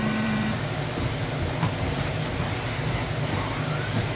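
A race start tone sounds for about the first second, then a pack of 1/10-scale electric 4WD RC buggies with 13.5-turn brushless motors pulls away from the grid, their motors whining and rising in pitch over a steady low hum.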